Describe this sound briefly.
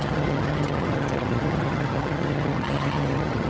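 A motor vehicle's engine idling with a steady low rumble.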